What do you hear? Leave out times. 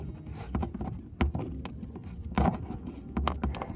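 Irregular small clicks, knocks and light scraping of a rearview mirror mount being handled and worked onto its windshield mounting button.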